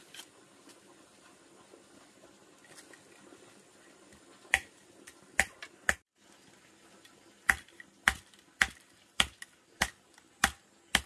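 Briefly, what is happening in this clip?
Machete blade chopping through bamboo strips against a wooden board, trimming the ends of a woven bamboo panel.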